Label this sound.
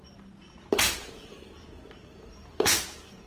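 steam iron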